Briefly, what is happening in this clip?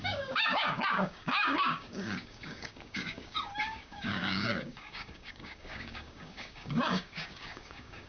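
Siberian husky puppies yipping and barking in play.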